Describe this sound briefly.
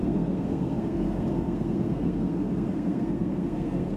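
Steady engine and airflow noise heard inside the cabin of an Airbus A320neo with Pratt & Whitney PW1100G geared turbofans, a dense low rush with a faint steady whine above it. The level neither builds nor falls.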